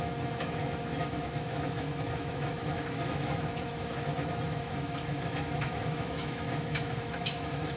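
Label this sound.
tumble dryer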